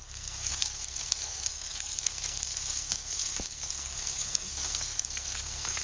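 Footsteps crunching through dry leaf litter and brush, with twigs crackling and leaves rustling over a steady low rumble. The sound cuts out abruptly for a moment near the end.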